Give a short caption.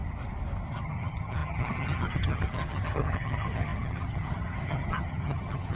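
Two dogs play-wrestling.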